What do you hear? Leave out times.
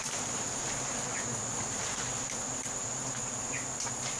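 Steady high-pitched drone of forest insects.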